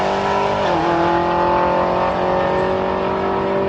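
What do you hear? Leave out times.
Car engine and exhaust holding a steady drone.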